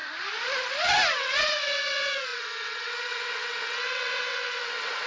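Brushless motors of a 5-inch FPV racing quadcopter (Emax RS2205 2300KV with 3-blade props) whining, heard from the onboard camera. The pitch dips low at the start, climbs with a burst of throttle about a second in, then settles into a steady whine from about two and a half seconds in.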